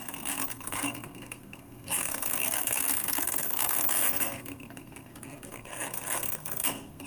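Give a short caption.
CIM motor running under a Jaguar speed controller's PID speed control, its running sound rising and falling as the set speed is changed on the joystick.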